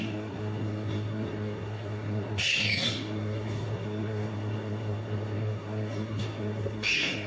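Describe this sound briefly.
A caged green parakeet squawking.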